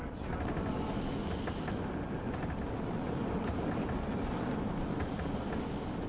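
A boat's engine running with a steady low rumble, with faint scattered ticks of rain over it.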